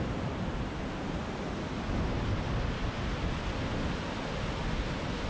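A waterfall in full flow, swollen by heavy rain, making a loud, steady rush of water.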